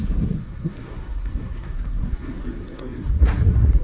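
Feral pigeons cooing in short, low, repeated calls, with a low rumble that grows louder near the end.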